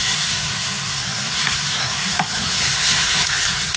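Steady rain hiss with a low rumble underneath, and a few short sharp snaps and clicks in the second half as a hand digs in potting soil and breaks off ginger rhizomes.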